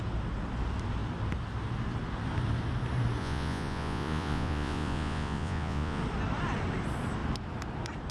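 Steady, loud outdoor background noise with a heavy low rumble.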